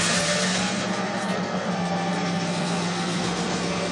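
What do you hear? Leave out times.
Orange diesel-electric locomotive hauling a train of blue passenger coaches slowly past: engine running with wheels rolling on the rails.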